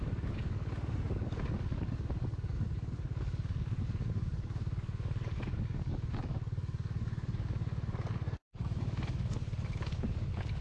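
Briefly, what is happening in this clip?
Motorcycle engine running steadily under way, with road and wind noise from riding on a gravel track.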